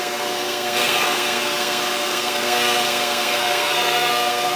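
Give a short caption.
CNC vertical milling machine running, its spindle driving an end mill through a metal block: a steady machine whine made of several held tones over a hum.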